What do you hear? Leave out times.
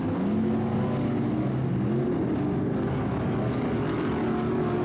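Several dirt-track race cars' engines running hard on hot laps, overlapping.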